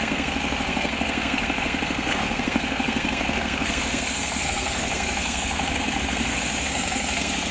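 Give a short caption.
Belt-driven circular sawmill running steadily, its stationary engine droning under the whine and rasp of the big blade sawing through waru logs.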